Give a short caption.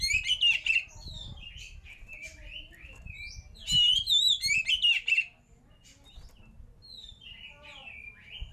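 Oriental magpie-robin (kacer) singing: two loud bursts of quick, varied whistled notes.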